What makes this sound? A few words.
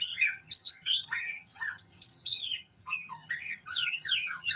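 songbird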